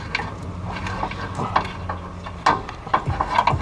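Scattered metal clicks and clunks from hands working the steering shaft coupler onto a Jeep Cherokee steering column's shaft, with one sharper knock about two-thirds of the way in.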